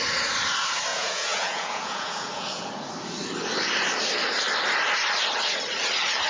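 An 18 kg-thrust KingTech model jet turbine on a Carf Viper Jet RC jet running at speed in fast passes: a loud jet rush and whine. A high whine slides down in pitch about half a second in as the jet goes by; the sound dips around two and a half seconds in, then swells again.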